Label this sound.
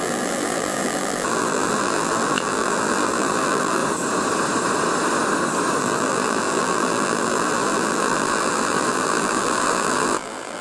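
frying pan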